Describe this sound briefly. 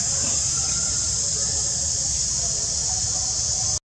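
Insects droning steadily in a high, even chorus over a low background rumble.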